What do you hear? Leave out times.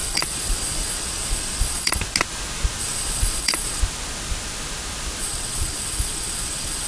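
Computer mouse button clicking.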